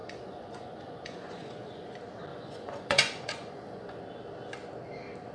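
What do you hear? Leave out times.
Hands handling a bare laptop motherboard on a bench.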